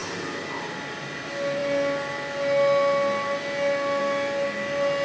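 CNC milling machine spindle and end mill cutting a plastic plate: a steady hiss with a whine. About one and a half seconds in, a strong steady tone sets in and swells and fades as the cutter works through the plastic.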